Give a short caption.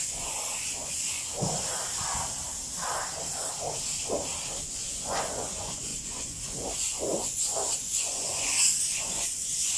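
Compressed-air blow gun hissing in repeated blasts as it blows dust out of a truck's cylindrical air filter element.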